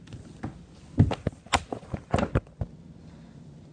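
Handling noise close to the microphone: a quick run of about six knocks and rubs over a second and a half as the recording phone and a plush toy are moved against each other.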